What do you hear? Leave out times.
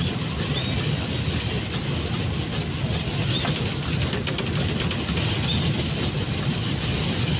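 Steady low rumble of a moving road vehicle heard from inside it: engine and road noise while driving.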